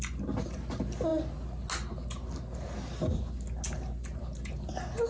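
Mealtime eating sounds: a few sharp clicks and smacks, the sharpest about one and a half seconds in, with a couple of short toddler vocal sounds.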